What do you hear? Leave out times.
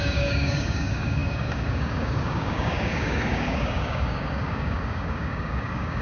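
Double-stack intermodal container train passing at trackside: steady rumble and rattle of the well cars rolling over the rails, with faint high wheel squeal in places.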